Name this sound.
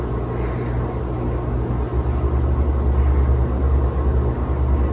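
room tone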